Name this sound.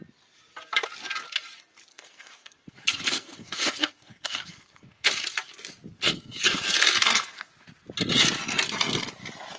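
shovel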